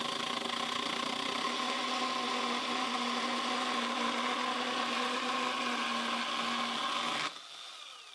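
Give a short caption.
Husqvarna Aspire battery mini chainsaw running flat out while cutting through a 3-by-3-inch piece of softwood, a steady motor-and-chain whine.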